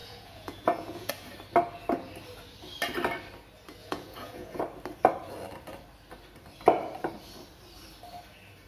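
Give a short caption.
Kitchen utensils clinking and knocking against a plastic tea strainer and an enamel saucepan as grated ginger is pressed through the strainer to squeeze out its juice. There are a dozen or so sharp knocks in uneven succession.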